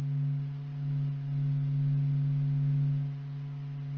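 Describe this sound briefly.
A space sonification presented as the sound of the Sun: a steady low drone of a few held tones, swelling and fading a little in loudness.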